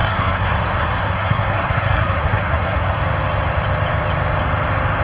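An engine running steadily at low speed, a low even hum with a constant hiss over it.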